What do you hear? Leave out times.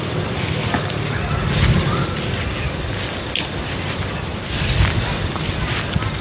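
Insects chirping in a steady, high-pitched pulsing trill.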